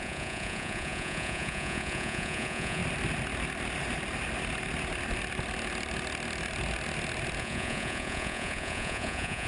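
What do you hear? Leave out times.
Racing kart engine running at speed on a circuit, heard onboard.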